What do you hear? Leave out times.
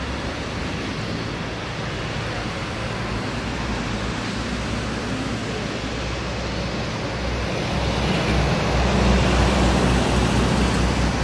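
A Boeing 777-300ER's GE90-115B turbofan engines at taxi power.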